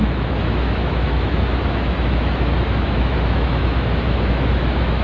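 Loud, steady static hiss of a dead TV signal, with a low hum beneath it. A low steady tone stops just after the start.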